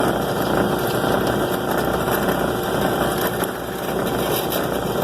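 Drill press running steadily, its motor humming as a small drill bit bores down into the end of a wooden block.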